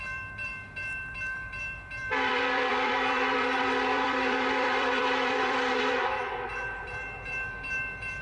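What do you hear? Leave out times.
Norfolk Southern SD70ACe No. 1070's air horn sounding the grade-crossing signal as it approaches: long, long, short, long. A crossing bell rings in the gaps, and the rumble of the oncoming locomotive builds through the last blast.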